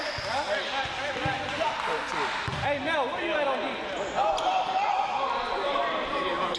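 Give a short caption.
A basketball being dribbled on a hardwood gym floor while sneakers squeak over and over.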